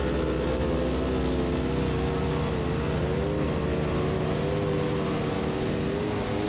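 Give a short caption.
Small two-stroke moped engines running on the throttle, the note wavering up and down.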